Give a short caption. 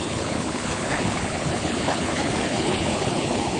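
A steady rush of flowing spring water from a stream, growing slightly louder.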